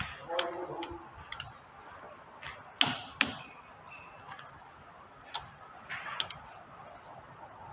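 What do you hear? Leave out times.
Torque wrench and socket tightening the bolts on a CV axle's inner joint to 48 ft-lb: about a dozen sharp metallic clicks at irregular spacing.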